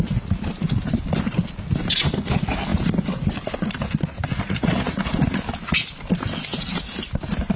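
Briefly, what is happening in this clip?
Macaques scrabbling in a cardboard box of bananas: a dense, fast run of knocks, thumps and rustles as hands grab at the fruit and bump the cardboard, with a few sharper scrapes.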